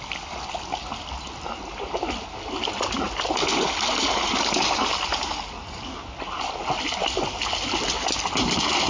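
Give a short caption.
Alaskan malamute wading and splashing through shallow floodwater, in several spells of sloshing with quieter gaps between.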